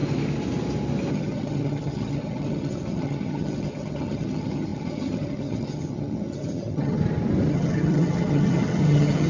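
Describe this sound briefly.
Passenger train passing close by, with a steady rumble and clatter of wheels on the rails.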